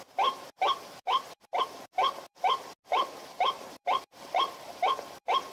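White-breasted waterhen calling: one short call repeated steadily, about twice a second.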